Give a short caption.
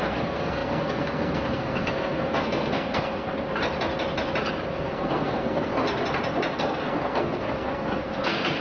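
Tracked hydraulic excavator working: a diesel engine running under load with a steady hydraulic whine, over continuous metallic rattling and clanking.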